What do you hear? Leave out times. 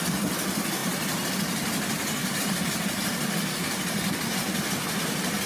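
Ride-on miniature railway train running along its track, heard from one of its passenger cars: a steady rumble with a dense, fast rattle of wheels on the rails.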